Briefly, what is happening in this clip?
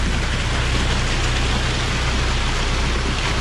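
Ready-mix concrete truck running with a steady low engine drone while wet concrete pours down its discharge chute in a continuous gritty rushing.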